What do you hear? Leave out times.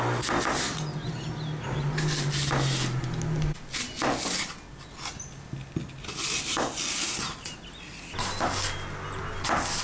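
A kitchen knife slicing through apples on a bamboo cutting board.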